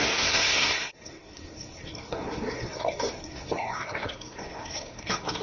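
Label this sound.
kitchen noise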